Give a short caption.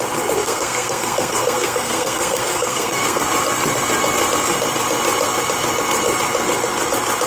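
Electric stand mixer running steadily at a low speed setting, beating cookie dough: a steady motor hum with a fast, even pulse.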